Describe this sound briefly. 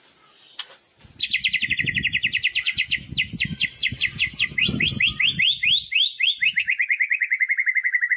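White-rumped shama singing 'kretekan': long runs of very fast, rattling repeated notes, several of them sliding down in pitch, broken by short pauses.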